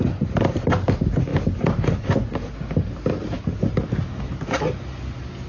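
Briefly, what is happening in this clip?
Hand Phillips screwdriver driving a screw into a plastic door-panel armrest.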